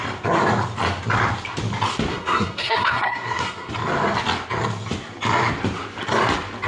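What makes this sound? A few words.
dog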